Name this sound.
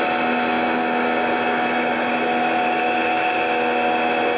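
pressure washer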